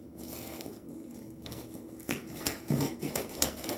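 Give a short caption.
Black plastic garbage bag crinkling as it is handled and snipped with scissors.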